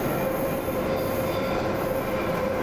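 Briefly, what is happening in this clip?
London Underground 1972 Stock tube trains on the Bakerloo line.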